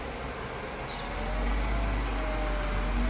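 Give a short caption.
Diesel engine of an Iveco side-loader garbage truck running as the truck manoeuvres slowly.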